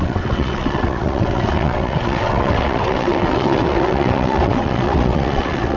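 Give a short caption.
AgustaWestland AW159 Wildcat helicopter flying a display pass.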